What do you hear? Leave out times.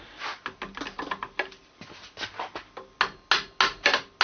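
Hammer taps on steel.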